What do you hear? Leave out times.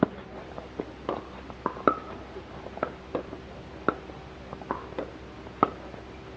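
Pickleball paddles striking a hard plastic ball: about a dozen sharp, hollow pocks at uneven intervals, some in quick pairs, several with a short ringing tail.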